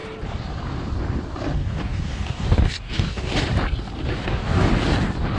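Wind rushing over the microphone of a hand-held camera carried by a snowboarder riding downhill, mixed with the hiss of the board sliding on the snow. It gets louder as the ride goes on, with a louder swell about two and a half seconds in.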